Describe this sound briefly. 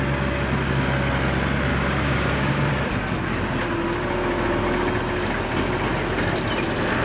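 New Holland T7 270 tractor's six-cylinder diesel engine working steadily under load as it pulls a reversible plough, growing louder as it approaches.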